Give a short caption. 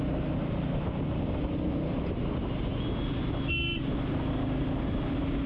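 Road traffic: a steady rumble of vehicle engines and road noise, with several short horn toots scattered through.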